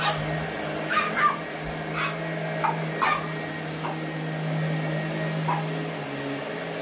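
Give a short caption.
A Boston terrier gives short, high-pitched barks and yips, over and over, at a running upright vacuum cleaner. The vacuum's motor hums steadily underneath.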